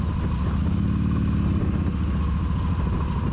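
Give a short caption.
Cruiser motorcycle's engine running steadily while being ridden along a road, its note swelling and easing several times with the throttle.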